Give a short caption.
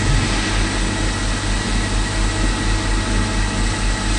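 CNC vertical milling machine running during a G84 tapping cycle with a tap in the spindle: a steady mechanical hum with a pulsing low end and several steady whines.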